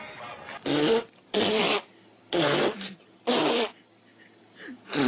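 Fart-like sputtering noises: four short loud bursts about a second apart, then a fifth near the end.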